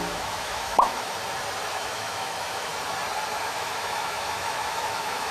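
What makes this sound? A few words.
hair dryer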